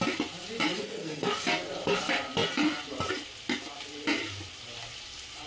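Chopped onions sizzling as they go into hot oil and butter in a metal kadhai, with a metal ladle scraping and knocking against the pan. The knocks stop about four seconds in, leaving a softer sizzle.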